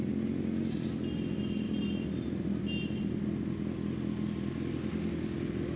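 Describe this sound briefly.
Kawasaki Z800's inline-four engine running steadily at low revs, close to the microphone, as the bike rolls slowly with no revving.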